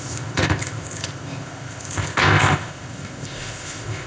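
Small brass padlock cylinder parts and a key clinking in the hands: a few light metallic clicks, then a louder sharp clink with a brief ring a little over two seconds in.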